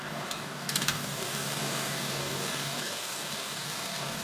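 Kubota M9960 tractor's diesel engine running steadily while it pulls a Massey Ferguson TD1648 rotary tedder through cut hay, over a steady hiss. A short cluster of sharp clicks about a second in.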